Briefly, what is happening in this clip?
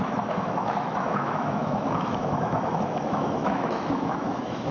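A Paso Fino horse's hooves beating a rapid, even patter on a hard track as it is ridden in its fine gait.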